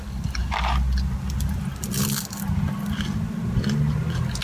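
A person chewing food close to the microphone, with one sharp crunch about half a second in.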